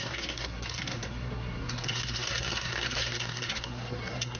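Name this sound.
ice dispenser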